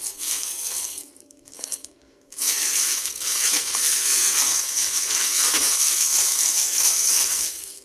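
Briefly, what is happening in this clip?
Thin black plastic carrier bags rustling and crinkling as hands rummage through them and pull out groceries. A few short bursts come first.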